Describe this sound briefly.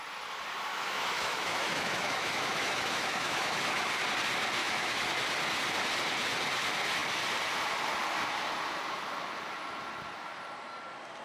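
N700-series Tokaido Shinkansen bullet train passing through the station at high speed.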